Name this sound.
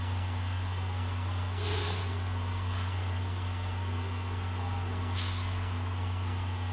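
steam locomotive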